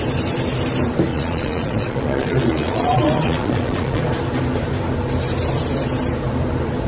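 Colorless Copic blender marker scribbled on scrap paper to clean the leftover pencil pigment off its nib. There are several scratchy strokes about a second each, with a longer pause in the middle.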